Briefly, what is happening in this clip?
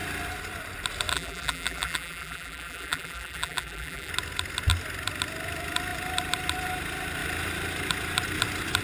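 Racing kart's engine heard from on board, its pitch rising and falling repeatedly as it accelerates and backs off on an icy track.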